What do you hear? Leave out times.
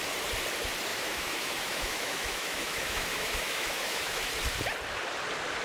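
Steady rushing water of McWay Creek where it spills over McWay Falls.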